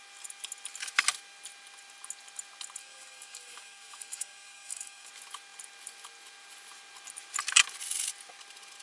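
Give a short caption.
Craft knife blade scraping and picking at the splintered edges of string-through holes in a wooden guitar body: faint, scattered ticks and scrapes.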